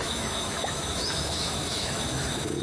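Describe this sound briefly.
Natural outdoor ambience: insects droning steadily.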